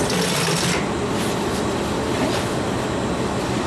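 Industrial sewing machine running in one short burst of stitching through vinyl, lasting about a second near the start.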